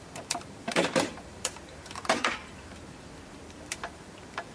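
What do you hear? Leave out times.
Microwave oven casing straining under a tyre inner tube swelling with water pressure inside it, giving off sharp, irregular cracks and pops. Some come singly and some in quick clusters as the casing bows outward.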